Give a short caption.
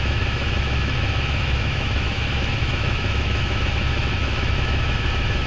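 Helicopter cabin noise in flight.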